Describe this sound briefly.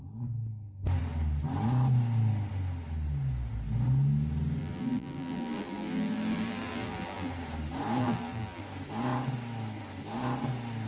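Mercedes-Benz SLC200's turbocharged four-cylinder engine free-revved through a HE'ART sport resonator exhaust in Sport Plus mode.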